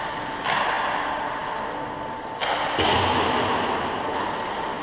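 Ice hockey game in a rink: two sharp knocks about two seconds apart, the second louder, each ringing on in the arena, over a steady hum.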